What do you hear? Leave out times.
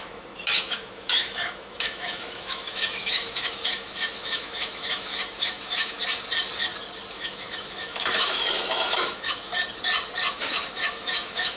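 A spoon stirring in a bowl, ticking and scraping against its side in a quick, even rhythm.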